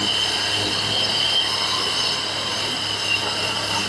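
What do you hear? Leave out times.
Boda brushless wall chaser running under load and cutting a groove into a wall: a steady high motor whine over the grinding of its blades in the masonry.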